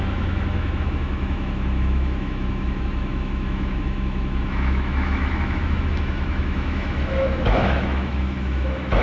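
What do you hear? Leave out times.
Diesel truck engine idling steadily, heard from inside a truck cab.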